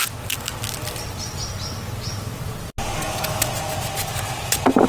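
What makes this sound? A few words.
knife cutting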